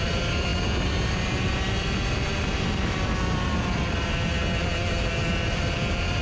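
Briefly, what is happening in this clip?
Racing go-kart's engine heard onboard, running hard at high revs. Its pitch falls and climbs several times as the kart slows for corners and accelerates out.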